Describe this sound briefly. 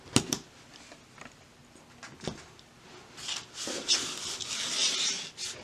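A handful of sharp, light clicks as the HP x360 laptop's plastic case is flipped and its loose bottom screws drop onto the tabletop.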